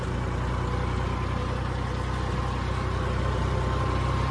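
John Deere 5210 tractor's diesel engine running steadily as the tractor drives along a road, heard from the driver's seat: a constant low rumble with a faint steady whine on top.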